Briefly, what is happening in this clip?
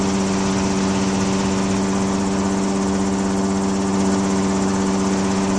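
Engine and propeller of the aircraft carrying the camera, running at a steady pitch in flight, heard from on board with a hiss of passing air.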